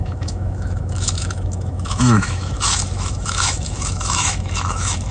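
Close-up chewing of a sauce-dipped curly fry, with a run of small crisp crunches, and a short falling "mm" from the eater about two seconds in.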